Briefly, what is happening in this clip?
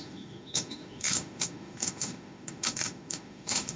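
A stickerless MF3RS 3x3 speedcube being turned fast: its plastic layers clack in quick clusters of turns separated by short pauses.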